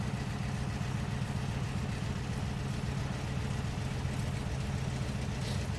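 A vehicle engine idling steadily, a low even note that holds at one speed.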